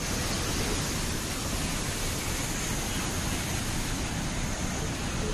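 Large waterfall pouring close by: a loud, steady rush of falling water that comes in right at the start.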